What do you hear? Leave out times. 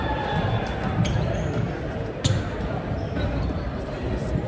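Echoing gym ambience of an indoor volleyball game: players' voices calling and chatting over a steady hubbub.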